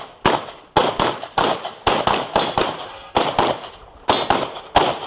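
Rapid gunfire: about fifteen sharp shots in irregular strings, some in quick pairs, each ringing out briefly.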